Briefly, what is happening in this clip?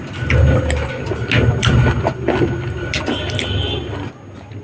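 Close-up wet chewing and mouth sounds from a person eating curry and rice by hand: moist smacking with sharp clicks, in several stretches with short pauses between.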